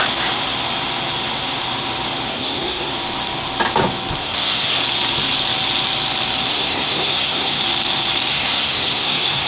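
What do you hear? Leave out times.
Olive oil with minced garlic and dried chilli sizzling steadily in a nonstick frying pan.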